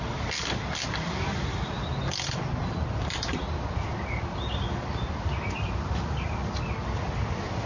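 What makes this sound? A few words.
ratchet handle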